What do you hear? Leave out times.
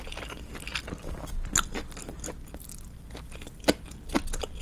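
A person chewing breaded fried cutlet and rice: many small crunches of the breading, which is not very crisp.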